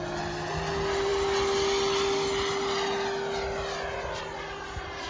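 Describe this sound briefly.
Sebart Avanti S 2.2 m radio-controlled model jet making a pass.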